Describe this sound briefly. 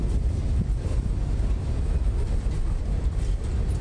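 Freight cars of a mixed manifest train rolling past close by: a steady loud rumble of steel wheels on the rails, with repeated sharp clicks from the wheels.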